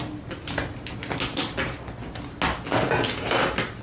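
Cooked Dungeness crabs being broken apart by hand: a run of irregular sharp cracks and snaps of shell as the legs are broken off, loudest about two and a half to three seconds in.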